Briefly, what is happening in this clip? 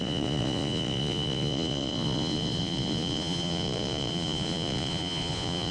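JF-17 Thunder fighter's Klimov RD-93 turbofan running on the ground: a loud steady rumble with a high whine.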